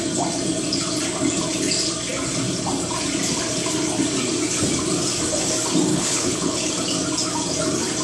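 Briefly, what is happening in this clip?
Steady sound of running, trickling water, with faint scattered ticks.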